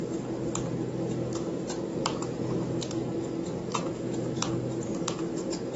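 Lutino cockatiel pecking and husking mixed seed: faint, irregular sharp clicks of its beak, about one or two a second, over a steady low hum.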